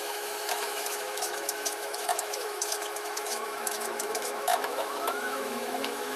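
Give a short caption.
Kitchen handling sounds: repeated short clicks and knocks of utensils, pans and plastic food containers being picked up and set down at a stovetop, over a steady hum.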